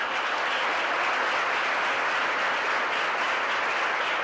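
Audience applauding steadily in a lecture hall, many people clapping at once.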